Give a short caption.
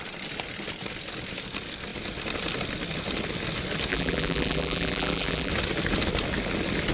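Mountain bike descending a leaf-covered stony trail: a steady rumble of tyres on stones and leaves with rattling and occasional sharp clicks from the bike.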